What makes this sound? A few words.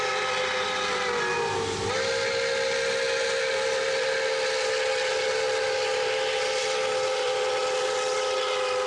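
steam whistle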